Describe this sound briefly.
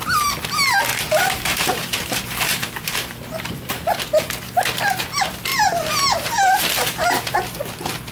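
A litter of three-week-old puppies whimpering and squeaking in short, high bursts that come in clusters. Scattered clicks and rustles run among the calls.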